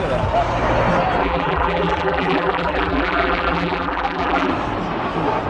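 Jet engine noise from a formation of Alpha Jet trainers flying past: a steady, dense rushing sound that fills in about a second in and holds.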